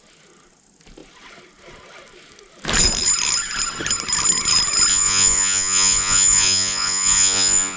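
Spinning reel whirring as a hooked bass is fought and reeled in, a loud steady whir with a high ringing tone that starts suddenly about three seconds in and dips briefly near the end.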